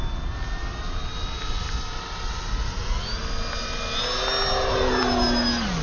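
Electric motor and propeller of a 1200 mm GeeBee RC model plane whining as it flies past. The whine grows louder and then drops in pitch about five and a half seconds in as the plane goes by, with wind rumbling on the microphone.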